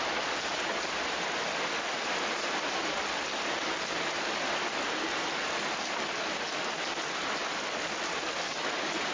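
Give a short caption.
Heavy rain pouring steadily.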